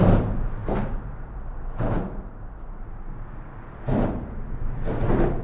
Criquebeuf-sur-Seine, France - Highway bridge
An highway bridge is making horrible noises with the above trafic of cars and lorries.